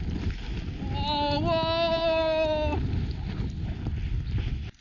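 Storm wind buffeting the microphone in a loud, low, steady rumble, cutting off abruptly near the end. About a second in, a person lets out a long held call of about two seconds, stepping up slightly in pitch partway through.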